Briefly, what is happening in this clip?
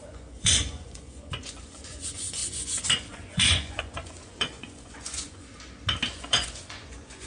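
Irregular clinks, knocks and clatters of kitchen utensils and dishes being handled.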